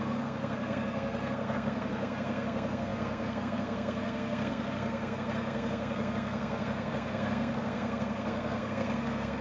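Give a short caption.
John Deere 350 crawler dozer's engine idling steadily.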